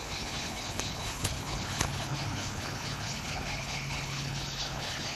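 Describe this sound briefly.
Bachmann G-scale model steam locomotive and coaches rolling along garden railway track: steady running noise from the motor and wheels on the rails.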